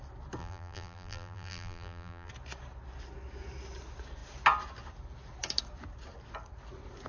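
Small metallic clicks and clacks from handling the rear brake caliper carrier as its greased slide pins are pushed back into their rubber boots, with a sharp knock about four seconds in and a quick triple click a second later.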